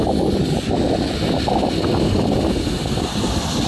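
A car approaching on a rain-soaked road, its tyre hiss through standing water growing louder near the end as it throws up spray, over a gusty low rumble of wind on the microphone.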